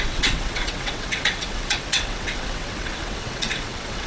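A wrench working a bolt loose on a tractor's step mounting: a few sharp metallic clicks at irregular intervals, some in quick pairs.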